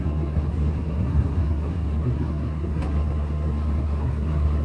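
Rubber-tyred gantry crane running with a steady low drone, with one brief click about three seconds in.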